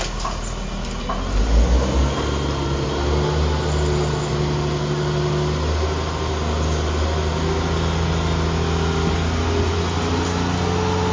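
Crane engine revving up about one and a half seconds in, then running steadily under load while it holds a cut section of tree aloft.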